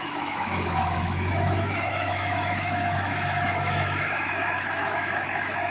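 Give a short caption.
Swaraj 744 FE tractor's diesel engine running under load as it drives a rotavator through wet paddy-field soil.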